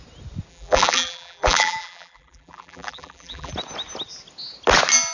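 .22 rimfire pistol firing four shots in two pairs: two about a second in, then two about a second apart near the end. Each shot is followed by the ring of a hit steel target plate.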